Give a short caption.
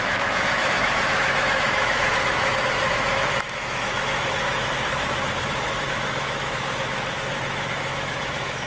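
The Caterpillar C12 diesel engine of a 2000 Peterbilt 377 semi truck idling steadily.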